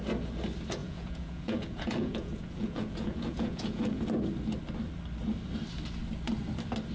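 Screwdriver turning out the Phillips head screws from a boiler's plastic front cover: small scattered clicks with a few sharper knocks of plastic, the loudest about four seconds in, over a steady low hum.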